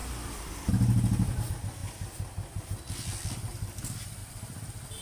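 Motorcycle engine starting about half a second in, with a brief burst of revs, then idling with a steady low pulsing beat.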